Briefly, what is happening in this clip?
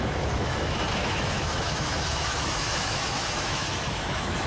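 Container wagons of a freight train rolling past on the track: a steady rumble and rattle of steel wheels on the rails.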